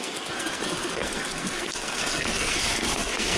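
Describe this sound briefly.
Mountain bike rolling fast down a rough trail: a continuous rush of tyre and wind noise, with frequent clatters and knocks as the bike runs over stones and roots.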